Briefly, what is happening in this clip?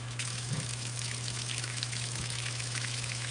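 Water from a garden hose spraying and splashing as a small bream's gutted body cavity is rinsed out, over the steady hum of a camp water pump.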